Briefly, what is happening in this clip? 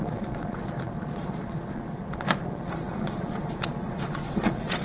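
A sheet of blue A4 80 g/m² paper being folded and creased by hand on a tabletop: scattered rustles, crinkles and light taps over a steady low hum.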